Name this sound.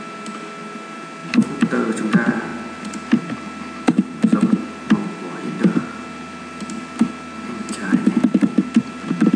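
keyboard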